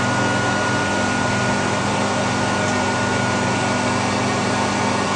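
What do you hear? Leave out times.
Handheld hair dryer running steadily, blowing through a kitchen strainer used as a diffuser, with a steady high whine over the rush of air.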